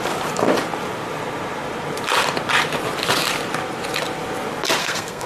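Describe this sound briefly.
A metal hand scoop digging into a plastic tub of dry, gritty potting mix: irregular crunching scrapes as soil is scooped and tipped into a plastic container, a few strokes louder than the rest.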